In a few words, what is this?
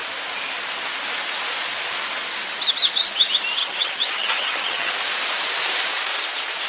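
bird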